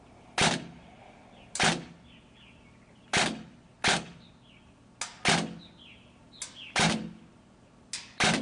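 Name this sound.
airsoft gun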